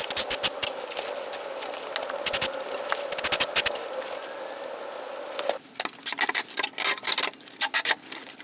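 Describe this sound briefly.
Hands working over a rusty steel saw blade on a wooden workbench.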